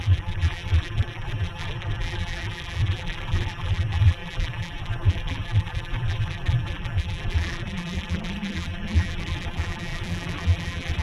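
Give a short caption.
Steady, loud rush of wind buffeting a camera on the roof of a NASCAR-style stock car at racing speed, mixed with the V8 engine's drone. The wind noise largely masks the engine, so lifting off and getting back on the throttle through the corners is hard to hear.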